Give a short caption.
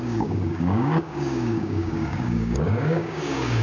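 BMW 1M's twin-turbo 3.0-litre inline-six starting up, flaring briefly and settling into a steady idle.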